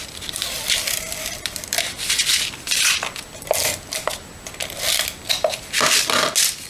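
Cardstock being handled and rubbed with a small hand tool: a series of short, irregular scraping and rustling strokes.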